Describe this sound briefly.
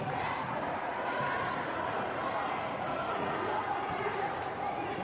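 Basketball bouncing on a hardwood gym floor during play.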